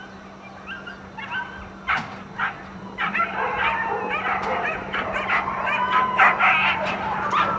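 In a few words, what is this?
dog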